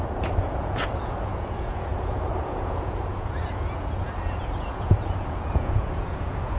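Steady outdoor background noise with faint bird calls and a few light knocks.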